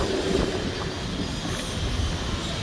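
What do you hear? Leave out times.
Steady outdoor rumble of road traffic mixed with wind buffeting the phone's microphone.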